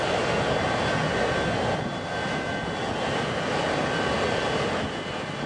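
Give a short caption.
Pratt & Whitney JT8D low-bypass turbofans of a Boeing 727 freighter running close up.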